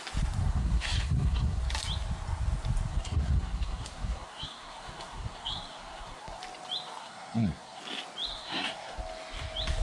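Chewing a bite of toasted croque monsieur: low, muffled chewing for about four seconds with a few crisp crunches, then quieter, and an appreciative "mm" near the end. A small bird repeats a short rising chirp about once a second.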